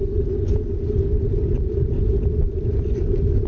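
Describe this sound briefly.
Steady rumble of a bicycle ride: the front tyre rolling over a paving-stone path, with wind blowing on the microphone.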